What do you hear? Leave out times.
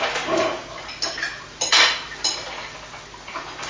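Knife and fork clinking and scraping on a ceramic plate.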